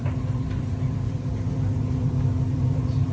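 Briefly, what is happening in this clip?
Steady low rumble and hum of commercial kitchen machinery.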